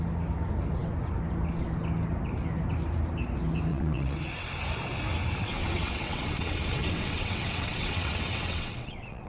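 Garden hose wand with a shower nozzle spraying water onto a flower bed: a steady hiss that starts about three and a half seconds in and stops about a second before the end. Before the spray there is a low background hum with faint bird chirps.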